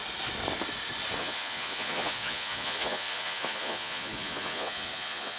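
Steady wind hiss, with a few faint scattered clicks.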